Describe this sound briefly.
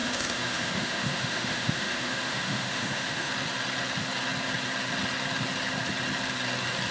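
CNC-converted Grizzly G0704 benchtop mill running a program: the spindle turns a quarter-inch end mill at just over 1,000 RPM, cutting polycarbonate.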